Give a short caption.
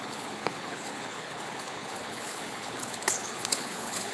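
Steady faint outdoor background hiss.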